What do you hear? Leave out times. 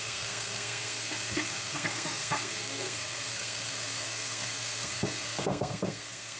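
Kitchen faucet running steadily into a stainless-steel sink.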